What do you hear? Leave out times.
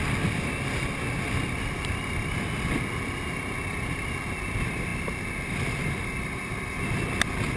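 KTM 950 Super Enduro's V-twin engine running steadily at road speed, mixed with wind rushing over the microphone.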